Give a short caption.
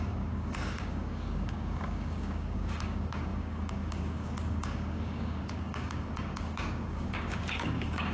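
Small plastic keys on a handheld wireless tour-guide transmitter and receiver being pressed to step the volume setting. The presses make an irregular series of sharp little clicks over a steady low hum.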